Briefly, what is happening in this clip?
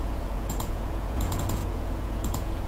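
Computer mouse clicking as edges are picked one by one: short sharp clicks at irregular intervals, several in quick pairs, over a low steady hum.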